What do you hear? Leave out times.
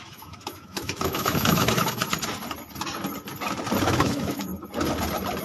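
Domestic pigeons cooing in a loft.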